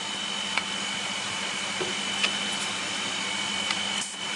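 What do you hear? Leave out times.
Woodshop machinery running idle, a table spindle machine turning without cutting, giving a steady drone with a constant whine. A few light wooden knocks come as pieces of wood are set into a clamp.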